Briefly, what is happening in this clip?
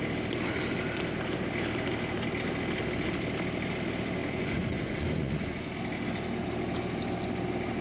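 An RV's quiet diesel generator running steadily, a low even engine hum.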